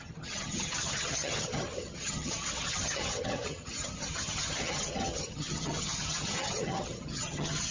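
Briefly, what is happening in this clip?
Automatic grain bag-filling packaging machinery running.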